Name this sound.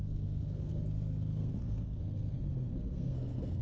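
car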